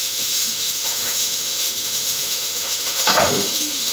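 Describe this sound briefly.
Kitchen work at a counter: a steady hiss throughout.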